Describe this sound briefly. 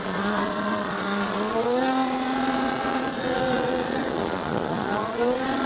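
Snow bike engine running under load in deep powder.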